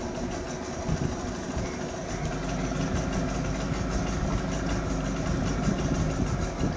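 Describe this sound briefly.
Boat engine idling steadily.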